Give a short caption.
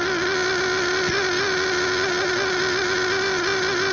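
OS Max R21 3.5 cc two-stroke nitro glow engine in an RC car, held at a steady high-pitched scream while it is run in rich on its factory carburettor setting.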